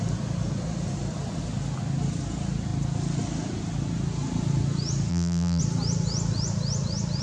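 A steady low drone, and from about five seconds in a quick run of about eight high rising chirps from a small animal.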